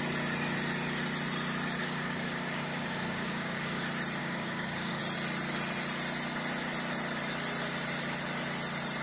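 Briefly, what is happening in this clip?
Gasoline engine of a Wood-Mizer LT15 bandsaw sawmill running steadily.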